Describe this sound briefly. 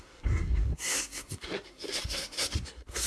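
Clothes and a fabric storage organizer being handled: uneven rustling of denim and cloth with soft knocks and thumps as the garments are pushed into the box and it is set down.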